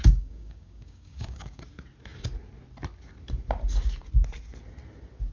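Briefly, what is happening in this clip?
Trading cards being leafed through by hand, with irregular clicks and snaps of card against card and a few soft thumps.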